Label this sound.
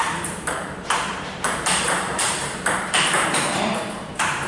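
table tennis ball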